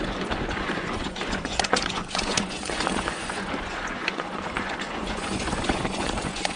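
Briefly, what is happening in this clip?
2021 Polygon Siskiu N7 mountain bike being ridden on a dirt trail.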